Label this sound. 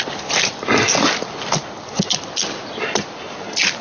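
draw knife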